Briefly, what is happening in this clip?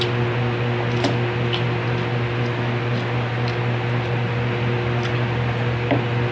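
Electric fan running with a steady hum and hiss, under faint clicks of chewing and eating rice by hand.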